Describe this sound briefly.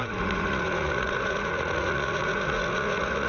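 2017 Honda CRF450R's single-cylinder four-stroke engine, heard from on the bike while riding a motocross track. The revs climb and drop over and over through throttle changes and gear shifts.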